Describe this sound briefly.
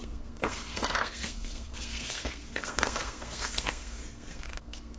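Magazine pages being turned and riffled by hand: a series of soft paper swishes and rustles.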